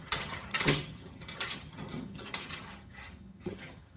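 A few light knocks and clicks of things being handled, the loudest about a second in, over faint steady background noise.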